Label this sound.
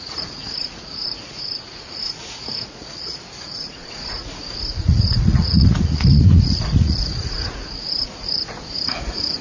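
insect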